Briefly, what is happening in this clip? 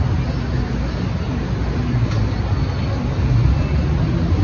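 City street traffic.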